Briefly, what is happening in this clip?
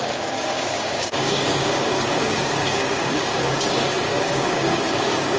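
Facial cleansing brush scrubbing wet skin: a steady wet, squishy rubbing.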